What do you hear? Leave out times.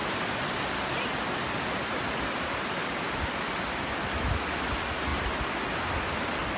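Waterfall spilling down a rock cliff into a stony stream, a steady, even rush of falling and running water.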